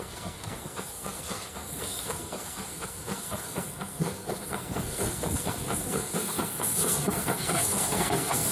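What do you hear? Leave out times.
Steam tank locomotive approaching and passing with hissing steam.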